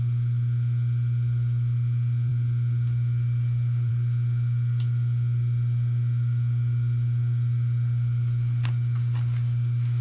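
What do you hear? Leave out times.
Steady, loud electric motor hum, with a few short light clicks and taps scattered through.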